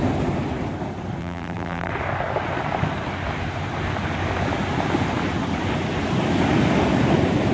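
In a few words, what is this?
ocean waves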